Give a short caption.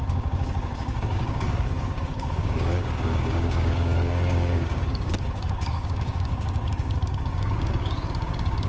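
Motorcycle engine running steadily while riding, with wind noise over the microphone.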